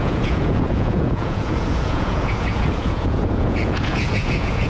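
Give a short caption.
Electric rental go-kart at speed, heard onboard.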